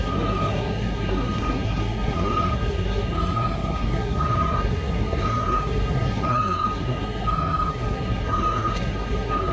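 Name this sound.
aircraft tug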